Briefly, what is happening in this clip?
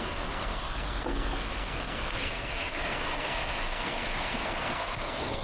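Smashed burger patties sizzling steadily on a hot gas griddle, with a few light taps of a silicone spatula on the patties.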